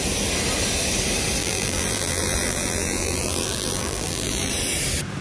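Steady rushing jet aircraft noise on an airport apron, heard from the boarding stairs. Near the end it cuts to a quieter aircraft-cabin hum.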